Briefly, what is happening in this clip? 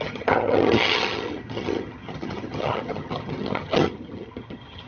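Hard plastic packaging handled during an unboxing: a plastic case opened and a clear plastic tray rubbed and scraped, with two sharp plastic clicks.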